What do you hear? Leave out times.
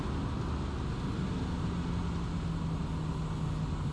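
Carbureted 357-cubic-inch Gen II LT1 small-block Chevy V8 running.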